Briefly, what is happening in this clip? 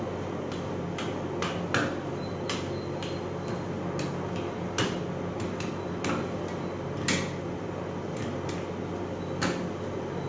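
Metal ice-cream spatulas tapping and scraping on a frozen metal cold plate while ice cream is worked into a flat sheet.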